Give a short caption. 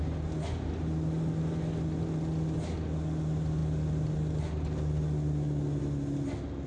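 Truck engine running as it drives, heard from inside the cab.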